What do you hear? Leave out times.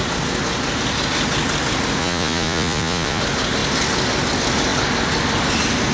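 EMD diesel locomotive's engine running steadily as the locomotive creeps toward the camera at walking pace over rough track.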